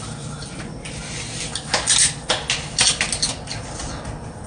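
A few light clicks, taps and crinkles from working a tortilla press lined with plastic sheets while shaping tortillas, over a low steady hum.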